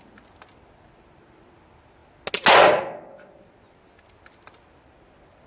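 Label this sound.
air rifle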